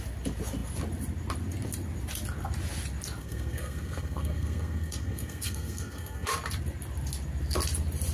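Two people eating rice with their fingers: mouth sounds of chewing and small wet clicks and smacks, with one sharper click about six seconds in, over a steady low hum.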